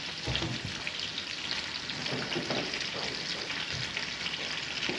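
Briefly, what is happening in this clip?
Sausage frying in a pan on a gas burner, a steady sizzle, browning toward a char. A few short knocks sound now and then.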